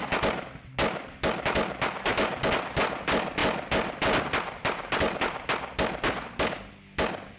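Rapid gunfire: a long string of sharp shots, about three to four a second, each ringing out briefly, fired into a refrigerator.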